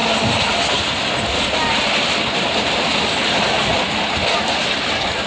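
Steady running noise of a moving passenger train heard from on board, the wheels rolling on the rails with a few faint clicks.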